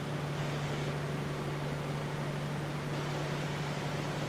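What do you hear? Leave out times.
Semi truck's diesel engine running at a steady speed, a constant loud hum with no change in pitch.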